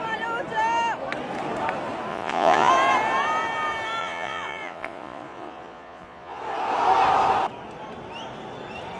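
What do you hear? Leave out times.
Football stadium crowd noise.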